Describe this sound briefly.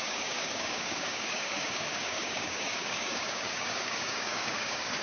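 Small natural waterfall falling in a narrow stream down a rock face into a pool: a steady rushing, splashing hiss.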